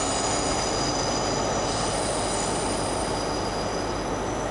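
First Great Western train rolling slowly over the curved station tracks, with a steady rumble and several high, steady wheel-squeal tones that slowly fade.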